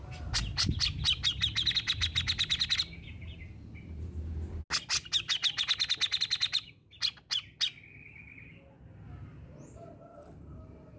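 Grey-cheeked bulbul (cucak jenggot) calling: two loud runs of fast, evenly repeated notes, each about two seconds long. A few short separate calls follow, and then it falls quieter.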